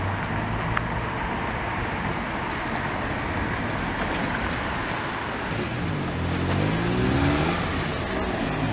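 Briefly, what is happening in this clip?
Historic FVV 'Bengáli' articulated tram rolling slowly through a curve, its electric traction motors whining over steady road and rolling noise. The whine falls in pitch as it slows.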